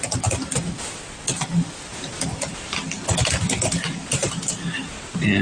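Typing on a computer keyboard: an irregular run of key clicks as a line of code is entered. Near the end a short, louder stretch of voice comes in.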